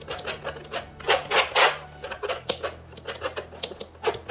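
Metal palette knife scraping and tapping acrylic paint on a canvas-board palette: a run of quick, irregular scrapes and clicks, busiest between one and two seconds in.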